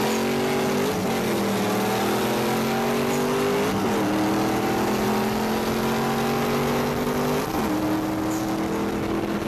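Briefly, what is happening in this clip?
2002 Camaro Z28's LS1 V8 heard from inside the cabin, accelerating hard from a rolling start.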